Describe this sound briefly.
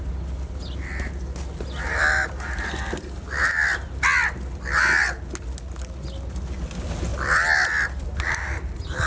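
Crows cawing: many short, harsh calls, singly and in quick bunches of two or three, over a steady low hum.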